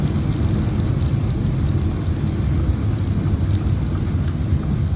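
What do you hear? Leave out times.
Steady drone of a car's engine and tyres on a wet road, heard from inside the cabin with rain on the car.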